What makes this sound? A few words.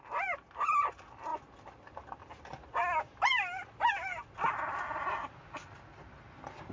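puppy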